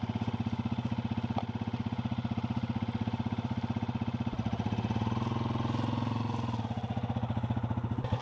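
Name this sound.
motorcycle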